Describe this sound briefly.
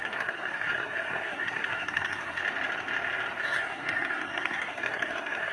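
Bench drill press motor running steadily while its bit drills into a small metal engine-head block held in a vise.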